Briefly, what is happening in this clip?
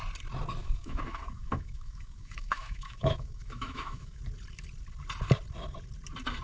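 Outrigger boat under way on choppy sea: water slapping and splashing against the hull at irregular intervals over a steady low rumble.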